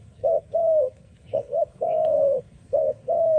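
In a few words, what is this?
dove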